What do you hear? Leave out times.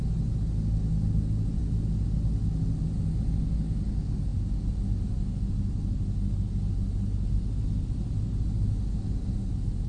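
Cessna 172's piston engine and propeller running steadily on final approach, a continuous low drone heard from inside the cockpit, with light air hiss over it.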